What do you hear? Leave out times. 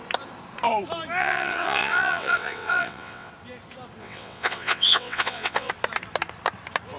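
Footballers on an open pitch shouting and cheering at a goal, in long rising-and-falling yells.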